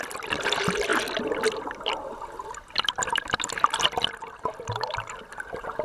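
A splash as the camera goes into the sea, then muffled underwater gurgling and bubbling full of small clicks and crackles.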